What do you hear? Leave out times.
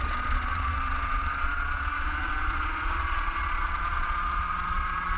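Racing kart engine at race pace, its pitch climbing along the straights and dropping as it slows for corners, several times over. A steady low rumble of wind on the microphone runs underneath.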